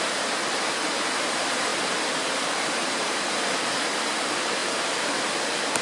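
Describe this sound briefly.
Shallow mountain stream rushing steadily over a stony bed and a small riffle, an even hiss of running water.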